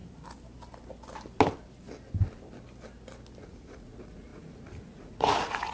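A person chewing a mouthful of crunchy cheese snacks, Flamin' Hot Cheetos and spicy Cheez-Its, with many small crunches. There is a sharp knock about one and a half seconds in, a low thud just after, and a louder rustling burst near the end.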